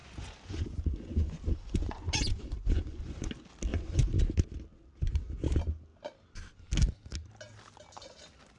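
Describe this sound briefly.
Handling noise on the camera's microphone: uneven rumbling with scattered clicks and knocks as the camera is picked up and moved. Camping gear and stones clatter on pebbles at the same time.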